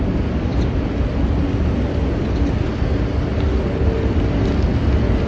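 Steady low wind rumble on a handlebar-mounted phone's microphone while riding a bicycle, mixed with tyre and road noise; a faint steady hum comes in about halfway through.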